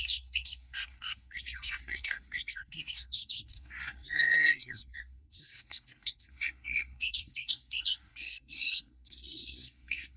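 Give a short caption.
Male Oriental magpie-robin singing without pause: a fast, ever-changing run of clear whistles, slurred up-and-down notes and quick chattering phrases.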